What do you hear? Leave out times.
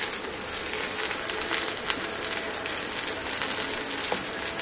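Semolina and vegetable patties shallow-frying in hot oil in a pan: a steady sizzle with scattered small crackles and pops.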